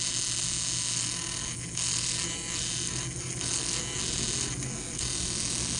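Tiny electric motor of a QuantowGear micro RC car buzzing steadily, with a few brief dips and one sharp click about five seconds in.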